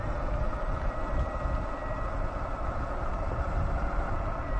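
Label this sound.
electric motor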